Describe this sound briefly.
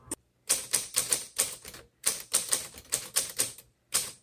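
1970s Smith Corona Coronet Automatic 12 electric typewriter typing fast runs of sharp key strikes with short pauses, over the steady hum of its running motor.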